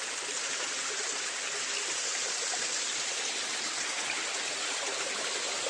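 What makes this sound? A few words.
stream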